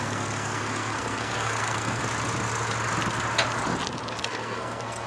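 Rush of wind and tyre noise from a bicycle rolling along pavement, over a steady low hum, with a sharp knock about three and a half seconds in.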